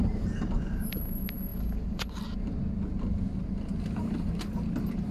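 Car driving at low speed, heard from inside the cabin: a steady low rumble of engine and tyres, with a few light clicks and knocks in the first half.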